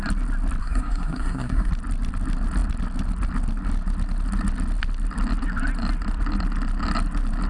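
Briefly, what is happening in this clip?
Wind buffeting the microphone of a camera on a moving road bike's handlebars: a loud, steady low rumble.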